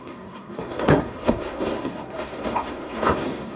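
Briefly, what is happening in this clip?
Cardboard shipping box being opened at one end.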